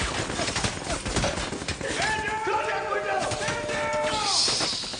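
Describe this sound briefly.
War-film battle soundtrack.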